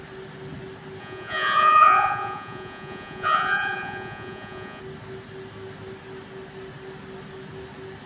Soundscapes > Indoors
Cat In Heat
I have a female cat that in heat. She meow loudly in my home. I record it using my phone.
animals, cat, meow